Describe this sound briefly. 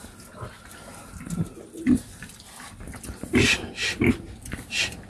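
Pigs grunting as they eat from a feed pan: a series of short, separate grunts.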